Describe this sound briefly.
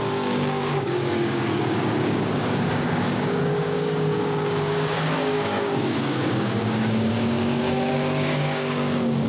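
Several dirt-track street stock race cars running laps together, their engines revving up and easing off again and again through the turns and down the straights.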